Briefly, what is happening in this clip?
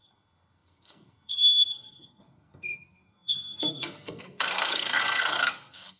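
Computerized flat knitting machine being restarted: its buzzer gives a series of short high beeps at two pitches.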